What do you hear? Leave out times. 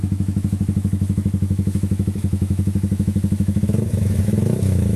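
Yamaha XSR155's single-cylinder four-stroke engine through a Smoke Muffler aftermarket exhaust, with a soft bass tone. It idles with an even pulse.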